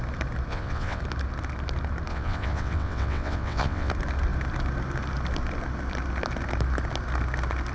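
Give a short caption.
Steady rain falling.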